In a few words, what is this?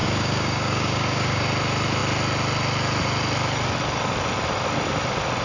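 small engine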